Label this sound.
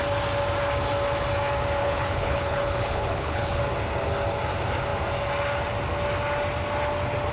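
freight train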